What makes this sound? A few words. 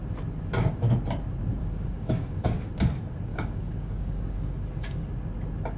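trailer hitch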